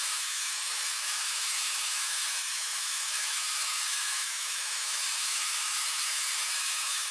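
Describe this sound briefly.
Belt grinder grinding a steel knife blade held in a bevel jig against the running abrasive belt: a steady, even hiss, with two brief breaks.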